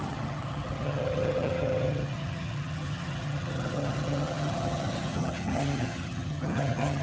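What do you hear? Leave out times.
Car engines pulling away, with exhaust notes rising and falling as they rev.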